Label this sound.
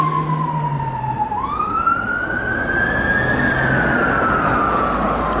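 siren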